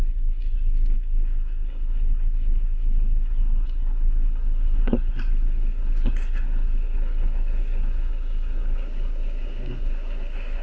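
Idling coach engine giving a steady low rumble, with a couple of short knocks about five and six and a half seconds in. The rumble falls away near the end.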